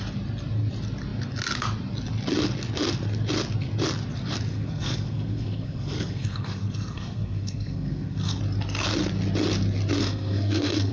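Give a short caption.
A person biting and chewing fluffy, frosty ice chunks close to the microphone: many sharp, crisp crunches, coming in clusters with short lulls between.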